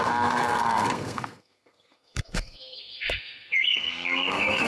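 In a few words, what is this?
cow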